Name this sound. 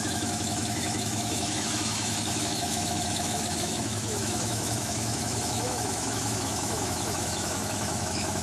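car engine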